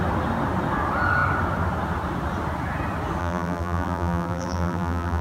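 Steady outdoor background rumble, with a short bird call about a second in and two faint high chirps near the end.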